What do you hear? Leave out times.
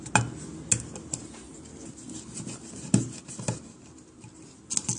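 Small metallic clicks and clinks of a screwdriver working screws out of an opened hard drive's metal chassis, with irregular handling knocks.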